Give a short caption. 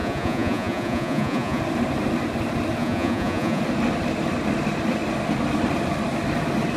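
Remote-control planetary concrete floor grinder running steadily, its electric motor driving the diamond grinding heads over the concrete: a loud, even machine drone with several held tones over a grinding hiss.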